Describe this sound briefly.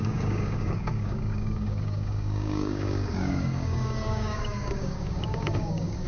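An engine running steadily, with people's voices over it.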